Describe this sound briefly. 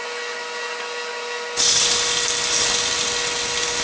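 Food cooking in pots and a frying pan on a gas stove: a steady sizzling, bubbling hiss.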